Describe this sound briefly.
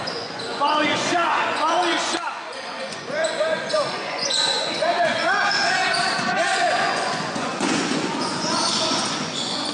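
Basketball game in an echoing gym: voices calling out over a ball bouncing on the hardwood court, with short knocks throughout.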